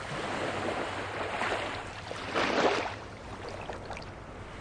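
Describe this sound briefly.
Baltic Sea surf.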